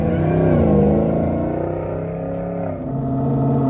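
Supercharged 6.2-litre LT4 V8 in a Land Rover Defender 90 revving. The pitch dips, climbs again, then drops about three seconds in to a steady idle.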